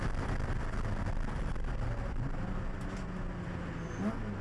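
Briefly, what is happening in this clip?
Race car engine under hard acceleration, its pitch climbing in long pulls and dropping back at each gear change.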